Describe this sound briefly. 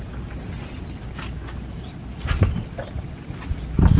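Handling noise as a fish is landed by hand on light spinning gear: a few dull thumps and knocks, over a steady low wind rumble on the microphone, with faint splashing of water.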